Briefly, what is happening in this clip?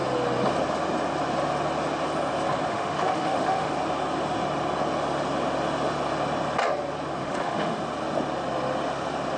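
Timberpro TF840B tracked forwarder's diesel engine running steadily as the boom and grapple work.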